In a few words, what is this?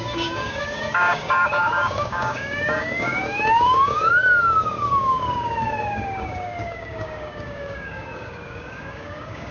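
siren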